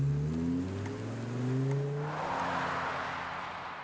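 Volvo estate car's engine accelerating as the car pulls away, its pitch climbing steadily for about two seconds. It then gives way to a broad rushing noise that slowly fades.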